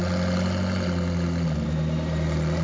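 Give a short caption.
McLaren P1 GTR's twin-turbo V8 idling steadily, its pitch lifting slightly and settling back several times.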